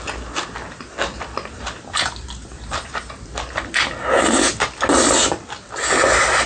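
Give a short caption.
Close-miked eating of spicy cold bibim naengmyeon noodles.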